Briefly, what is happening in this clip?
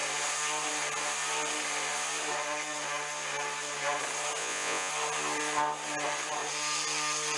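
Random orbital sander running steadily, its pad sanding the painted face of a steel tool box drawer.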